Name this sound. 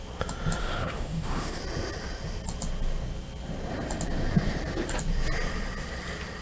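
keyboard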